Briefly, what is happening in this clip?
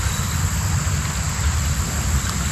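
Outdoor river ambience.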